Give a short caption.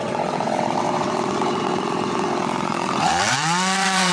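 Stihl MS170 two-stroke chainsaw cutting through a log at high revs, its pitch sagging briefly several times as the chain bogs in the wood.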